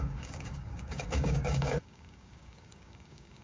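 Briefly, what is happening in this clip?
Pizza cutter crunching through the crisp crust of a pan pizza in a cast iron skillet.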